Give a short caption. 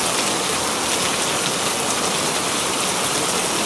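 Steady, even hiss like rain falling.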